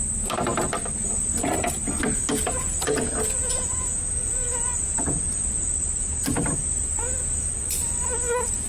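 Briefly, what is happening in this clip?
Steady high-pitched trilling of a night insect chorus, crickets among them.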